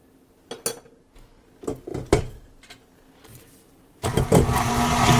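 KitchenAid tilt-head stand mixer: a few short knocks and clicks as the head is lowered into place, then the motor switches on about four seconds in and runs steadily with a constant hum, the flat beater creaming butter and peanut butter in the steel bowl.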